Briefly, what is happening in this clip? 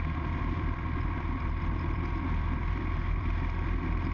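Motorcycle engine running at road speed with steady wind rush over the bike-mounted microphone.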